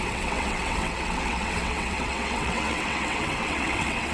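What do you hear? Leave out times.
Mitsubishi Fuso dump truck's diesel engine running steadily while its tipper bed is raised.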